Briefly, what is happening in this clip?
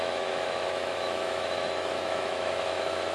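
Mobile crane's diesel engine running steadily with a droning hum while it hoists a steel beam.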